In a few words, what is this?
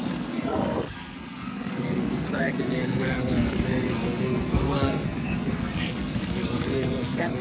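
mini bike engine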